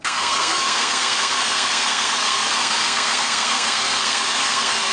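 A 2008 Ford Focus's four-cylinder engine cranking on the starter with a steady, even whir, without the rhythmic chug of compression strokes: the engine has no compression, which the owner puts down to a bad timing chain.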